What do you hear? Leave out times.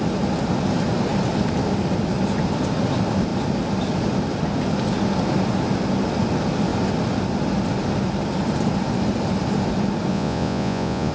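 Steady cabin noise inside an Airbus A380 taxiing, its wing-mounted engines running at low taxi thrust, a constant low hum with a few faint ticks.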